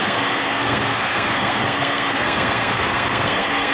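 Electric hand mixer running steadily, its beaters whisking sugar and eggs in a glass bowl, beating them until pale and thick. The motor gives an even hum.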